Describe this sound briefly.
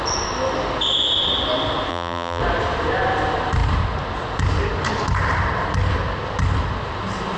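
Volleyball bouncing and being struck on a hardwood gym floor, with short sneaker squeaks and players' voices echoing in a large hall.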